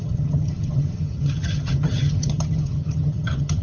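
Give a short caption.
Wood fire crackling with scattered sharp clicks in the open firebox of a wood-burning cook stove, over a steady low rumble.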